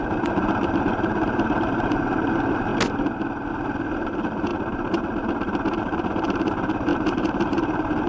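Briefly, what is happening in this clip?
Motorcycle engine running steadily at low speed, heard from on the moving bike. A few sharp knocks cut through.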